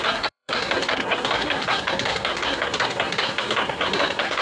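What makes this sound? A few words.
engine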